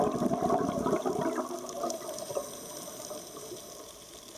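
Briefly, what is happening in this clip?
Scuba diver's exhaled breath bubbling out of an open-circuit regulator, heard underwater.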